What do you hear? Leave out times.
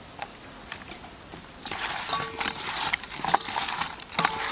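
Raw fish pieces being mixed by hand with seasoning in a stainless steel bowl: wet squishing and crackling with small clicks.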